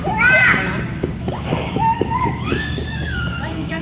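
Young children playing and vocalising: a loud high-pitched squeal about half a second in, then shorter calls, a few soft knocks and a long high call near the end, over a steady low hum.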